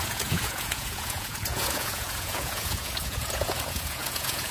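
Water splashing and trickling as live common carp thrash in a net and are scooped up in a plastic basket, water running back out through the basket.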